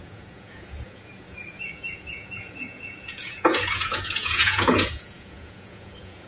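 A perforated spatula stirring fenugreek seeds in hot oil in a clay pot, scraping the pot and sizzling for about a second and a half a little past the middle.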